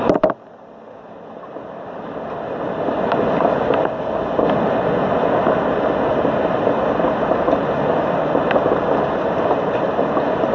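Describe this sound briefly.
Steady thunderstorm rain: an even hiss scattered with many small ticks of drops.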